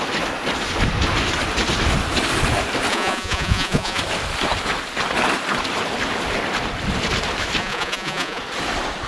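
Wind buffeting the microphone in a steady low rumble, with boots stepping on lake ice.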